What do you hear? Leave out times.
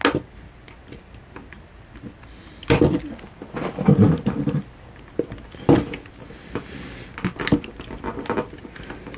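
Scattered clicks and knocks of plastic on plastic as a DJI Mavic Pro's replacement motor arm is handled and pressed into its pressure fit in the drone body.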